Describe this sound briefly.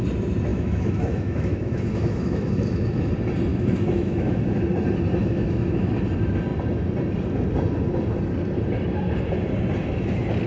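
Freight train cars rolling past a grade crossing.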